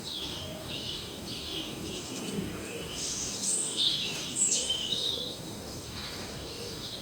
keyembempt secret spot - finally peace
weekend van da corona